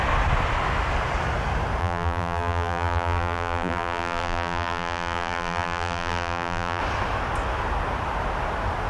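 Steady low rumble and hiss of wind buffeting the microphone outdoors.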